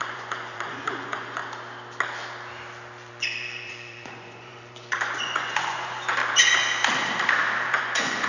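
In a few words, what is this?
table tennis ball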